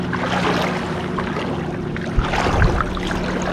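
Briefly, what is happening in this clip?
A boat's motor runs steadily with water slapping and wind.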